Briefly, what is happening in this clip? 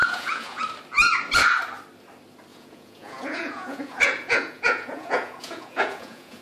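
Young Labrador puppies, two to three weeks old, giving rapid high-pitched yips and squeaky little barks, one after another.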